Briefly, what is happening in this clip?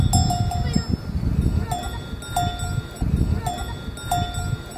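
Bells on the necks of cows clanking irregularly as the cows move.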